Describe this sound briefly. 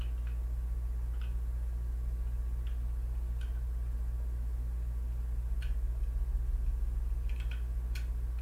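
A steady low hum with evenly spaced overtones runs throughout.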